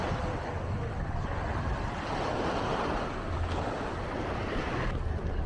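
Small waves washing up a sandy shore, swelling and receding twice, with wind rumbling on the microphone. Near the end the wash cuts off abruptly, leaving a duller wind rumble.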